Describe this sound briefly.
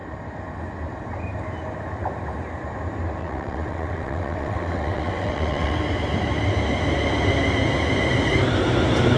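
A Scotrail four-carriage electric multiple unit runs into the station.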